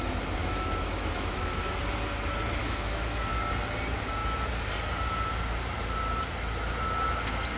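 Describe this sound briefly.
Diesel earthmoving machinery running with a steady low rumble, while a reversing alarm beeps at an even pace for much of the time.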